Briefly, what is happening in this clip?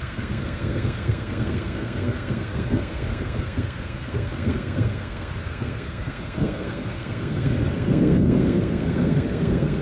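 Steady rain with a long roll of thunder.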